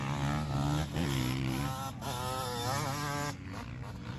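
Motocross bikes racing on a dirt track, their engines revving up and down as the riders work the throttle and shift through the corners; a higher-pitched engine wavers up and down from about two seconds in, and the sound drops a little after three and a half seconds.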